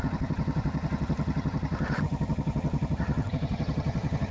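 Kawasaki Ninja 300's parallel-twin engine idling steadily through an Akrapovic slip-on exhaust with its noise killer removed, giving an even, fast, low pulsing.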